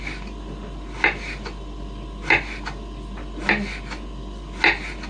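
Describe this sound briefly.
Kitchen knife slicing a cucumber on a wooden cutting board.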